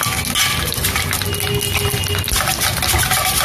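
Wire whisk beating thick curd in a stainless steel bowl: a rapid, scratchy clatter of the wires against the metal, with a couple of sharper clinks.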